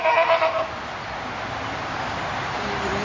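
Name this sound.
bear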